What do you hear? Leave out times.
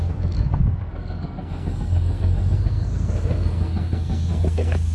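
Aerosol spray paint can hissing as paint is sprayed through a four-needle skinny cap adapter.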